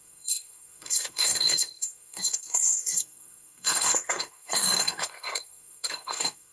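Small metal valvetrain parts (rocker arms, fulcrums and bolts) clinking and rattling together as they are handled, in a string of short clinks with the loudest just under five seconds in.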